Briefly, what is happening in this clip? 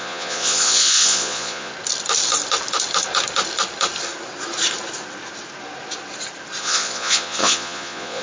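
Wooden stirring stick clicking against the sides of a plastic tub as sodium hydroxide is stirred into water: a brief hiss of poured flakes.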